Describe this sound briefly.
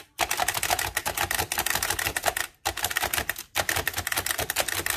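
A 110-year-old Bennett single-element (type-cylinder) typewriter being speed-typed.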